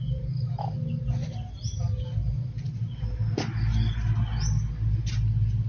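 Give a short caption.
Low rumbling calls from a bull Asian elephant in musth, with two calls falling in pitch.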